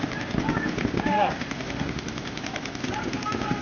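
Paintball markers firing in rapid strings of shots, a dense run of pops, with players shouting now and then.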